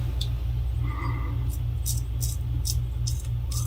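A few faint, short scrapes of a Gem Damaskeene safety razor cutting lathered stubble against the grain, over a low steady hum.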